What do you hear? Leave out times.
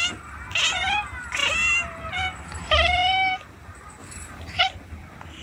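Several kittens meowing in turn and over one another: a string of short meows that arch up and down in pitch.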